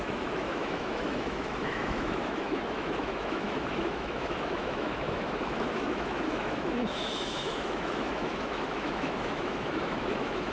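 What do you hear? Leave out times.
Fast river rapids rushing: a steady, even hiss of moving water.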